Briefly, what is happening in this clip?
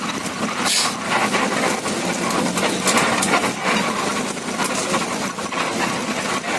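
Inside the cabin of a moving long-distance coach: the engine running with steady road noise and scattered clicks and rattles.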